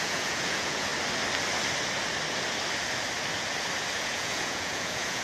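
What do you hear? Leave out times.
Rough sea surf washing and breaking over rocks at the foot of a cliff.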